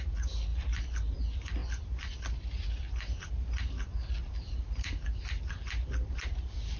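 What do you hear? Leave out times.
Small scissors snipping and working jute twine.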